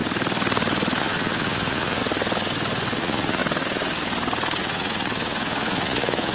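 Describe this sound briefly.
V-22 Osprey tiltrotor's proprotors and turboshaft engines running steadily, an even, unbroken rotor and turbine noise.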